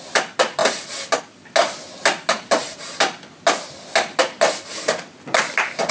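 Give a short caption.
Rhythmic hand percussion.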